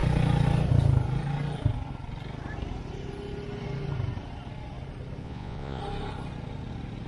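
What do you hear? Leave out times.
Motorcycle engine revving in repeated swells as the bike is ridden slowly through a shallow, rocky river, with water splashing around the wheels.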